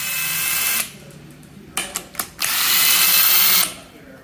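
Cordless power tool spinning out the main bearing cap bolts on a Jaguar XK engine block, in two short whirring runs, one per bolt, with a few metallic clicks of the socket between them.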